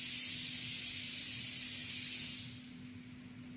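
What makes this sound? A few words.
vacuum gripper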